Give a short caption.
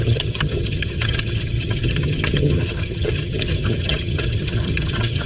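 Underwater sound picked up by a GoPro lowered on a line beside a pier piling: a steady low rumble of moving water with a constant scatter of faint crackling clicks.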